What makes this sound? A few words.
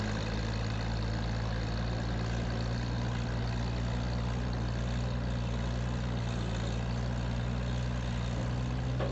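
tractor engine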